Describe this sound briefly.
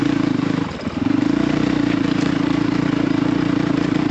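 Honda CRF450RL's single-cylinder four-stroke engine running steadily on a trail ride. Its note drops out briefly a few times.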